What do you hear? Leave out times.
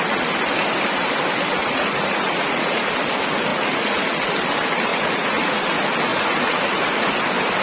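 Forest stream flowing, a steady even rush of water with an unchanging high hiss on top.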